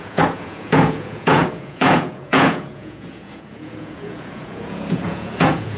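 Kitchen knife chopping on a wooden cutting board: five hard chops about two a second, then a pause and another chop near the end.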